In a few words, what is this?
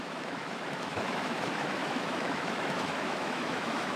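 stream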